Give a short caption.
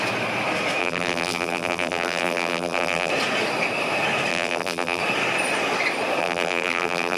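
DRS Class 66 diesel locomotive passing close by.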